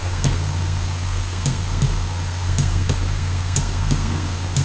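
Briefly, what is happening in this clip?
Light, irregular clicks and taps of a stylus on a drawing tablet while lines and numbers are written, over a steady low hum.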